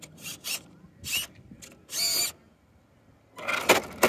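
Redcat 1964 Impala RC lowrider's suspension servos whirring in short bursts as the body is raised and lowered, one longer run with a steady whine. Near the end there is a louder clatter of clicks and knocks as the car starts hopping on the asphalt.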